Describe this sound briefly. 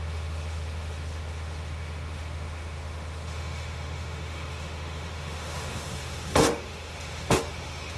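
Dump truck's engine running steadily while its raised bed tips a load onto road fabric.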